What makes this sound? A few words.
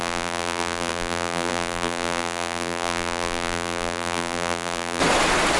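rushing noise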